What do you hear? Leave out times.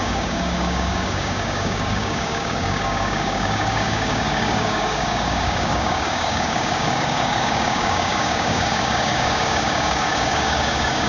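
A 2015 KME fire engine pumper's diesel engine running steadily in the firehouse bay.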